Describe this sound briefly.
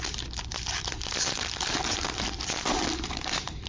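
Wrapper of a 2021 Bowman baseball hobby pack being torn open and crinkled by gloved hands.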